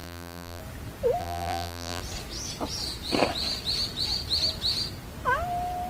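Cat meowing twice: a short meow, then a longer drawn-out one near the end. A rapid run of high, evenly repeated chirps sounds in between.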